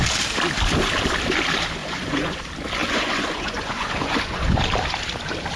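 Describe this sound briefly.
Wading through shallow water in rubber chest waders: irregular sloshing and splashing with each step.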